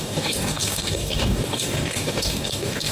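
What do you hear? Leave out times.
Close-up biting and chewing of crunchy breaded KFC fried chicken: a quick, dense run of sharp crackles as the crust breaks. The eating is played at double speed.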